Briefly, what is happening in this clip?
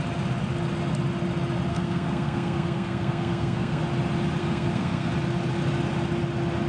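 Claas Jaguar 970 forage harvester's MAN V8 engine running under load while chopping sorghum: a steady low drone.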